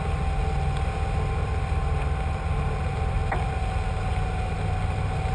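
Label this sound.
boat engine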